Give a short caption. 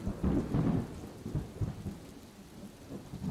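Steady rain with rolling thunder.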